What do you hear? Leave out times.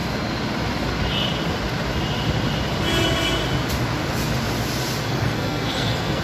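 Steady low rumbling background noise with no clear rhythm or change, with a few brief faint higher sounds over it.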